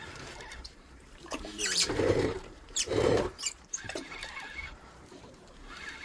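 A man's voice calling out twice in drawn-out wordless exclamations, about two and three seconds in, over a low steady rumble and scattered clicks.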